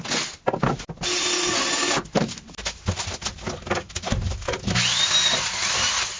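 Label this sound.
drill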